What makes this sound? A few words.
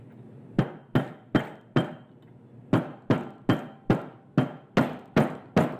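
mallet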